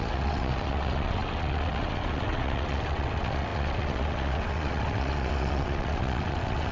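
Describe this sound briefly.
Motorcycle ride heard from the bike: steady engine running under a constant rush of wind and road noise, with traffic around.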